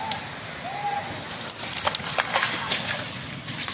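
Wet slaps and thuds of freshly caught carp being tossed onto a heap of fish in a truck bed, along with fish flapping on the pile: irregular sharp smacks throughout.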